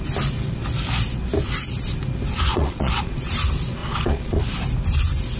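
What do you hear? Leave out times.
Silicone spatula stirring dry rolled oats and chia seeds in a stainless steel bowl.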